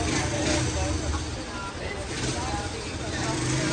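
Sleeper coach's engine idling with a steady low hum while the bus stands at the door.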